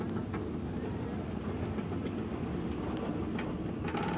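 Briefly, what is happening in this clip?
Alpengeist inverted roller coaster train climbing its chain lift hill: a steady, loud rumbling clatter of the lift chain, with scattered clicks.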